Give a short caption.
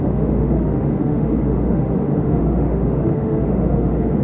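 Steady cabin noise of an airliner in flight.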